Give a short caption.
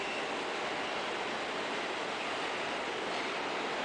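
New York City Subway trains running through an underground station on tracks on both sides of the platform: a loud, steady rumble of wheels on rail.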